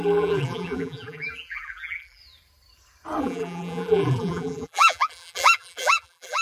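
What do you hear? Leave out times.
A run of different animal calls, one after another with short gaps.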